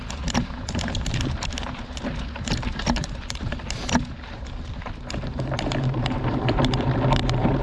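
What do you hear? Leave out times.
Mountain bike tyres crunching over a gravel and rock dirt road with the bike rattling: a dense patter of small clicks and knocks.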